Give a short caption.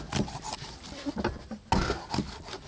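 A large knife chopping a whole fish into thick steaks on a wooden chopping block.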